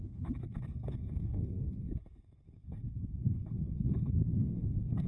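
Hooves of a ridden horse striking a soft grass and dirt track in a regular rhythm, heard from the saddle, under a low rumble of wind on the microphone that drops away briefly about halfway through.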